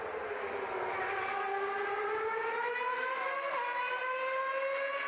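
Historic formula race car engine at high revs: a sustained high engine note whose pitch climbs slowly over a few seconds, then drops near the end.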